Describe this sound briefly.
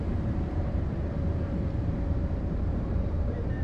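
Busy warehouse and yard ambience: a steady low rumble with indistinct voices of people nearby.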